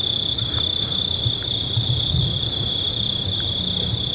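Night-time chorus of crickets: a steady, high-pitched trill that goes on without a break.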